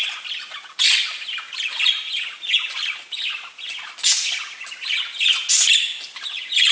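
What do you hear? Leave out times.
Several budgerigars chattering together in a continuous warbling stream, broken by frequent short, sharp high chirps.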